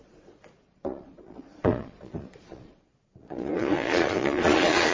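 Handling knocks and rustles as a jigsaw is set against a fiberglass hull, with one sharp knock about two seconds in. Then, about three and a half seconds in, a corded DeWalt jigsaw starts up and runs steadily and loudly, its blade cutting a scupper opening through the fiberglass bulwark between drilled pilot holes.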